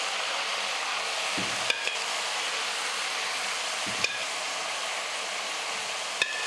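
Boiled mutton pieces sizzling steadily in hot oil in a kadai, among tempering spices. Three sharp metallic clicks come about one and a half, three and a half and six seconds in.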